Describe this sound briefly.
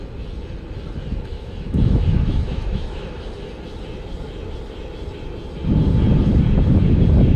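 Wind rumbling on the camera microphone while riding a bicycle.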